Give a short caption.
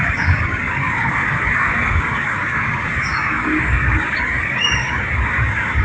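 Outdoor ambience.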